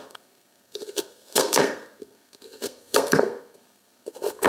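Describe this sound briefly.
Crinkle-cut knife chopping through a raw sweet potato onto a wooden cutting board.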